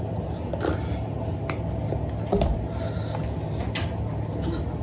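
Steady low hum of room noise with a handful of brief, faint clicks and taps scattered through it, the strongest about two and a half seconds in.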